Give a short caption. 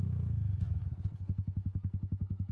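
Yamaha YBR 125's single-cylinder four-stroke engine through an Akrapovič exhaust with the dB-killer removed. First it comes closer, growing steadily louder as the engine pitch rises and falls.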